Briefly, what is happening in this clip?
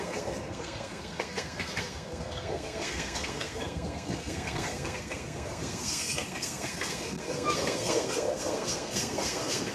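Freight train of autorack cars rolling past.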